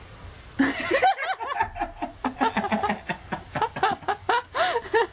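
Hearty human laughter starting about half a second in: a fast string of laughs, each rising and falling in pitch.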